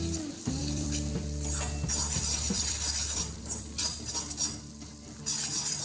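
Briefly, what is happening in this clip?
Slotted steel spoon stirring and scraping jaggery around a metal kadhai, with a light sizzle of hot ghee, as the jaggery melts on low flame.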